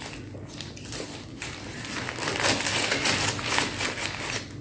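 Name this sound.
paper wrapper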